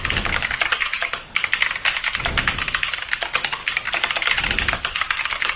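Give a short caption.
Typing on a computer keyboard.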